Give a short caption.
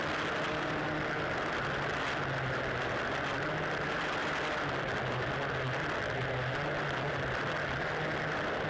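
Dual rear-mounted two-stroke engines of a vintage racing kart running hard at racing speed, heard on board.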